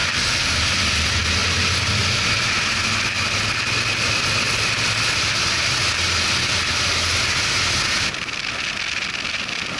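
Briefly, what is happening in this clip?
Motorcycle riding on, its engine running steadily under a strong hiss of wind and road noise.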